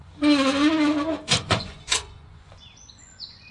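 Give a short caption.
Small birds chirping, with one short trill, between wooden knocks, thunks and spells of clattering handling noise from pallet-wood boards being moved.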